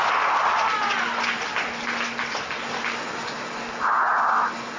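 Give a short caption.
Air-to-ground radio channel open during a stratospheric freefall.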